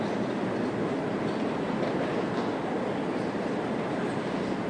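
Steady background noise of a large tournament playing hall, an even rumbling hiss with a few faint ticks now and then.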